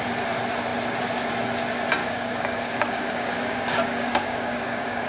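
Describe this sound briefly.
A chicken and vegetable stir-fry sizzling in a pan on a gas stove, with occasional sharp clicks over a steady hum.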